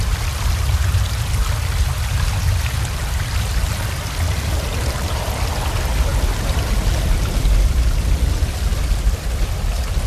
passage sous la cascade du troue noir avec un hydrophone